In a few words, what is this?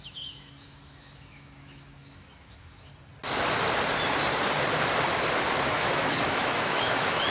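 stream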